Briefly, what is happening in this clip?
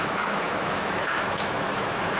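Chalk writing on a blackboard: about a dozen short, sharp chalk strokes and taps at an uneven pace, over a steady faint hiss.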